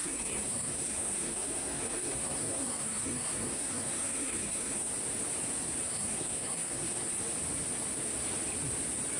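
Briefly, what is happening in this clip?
Steady, high-pitched insect chorus droning without a break, with a few faint chirps scattered through it.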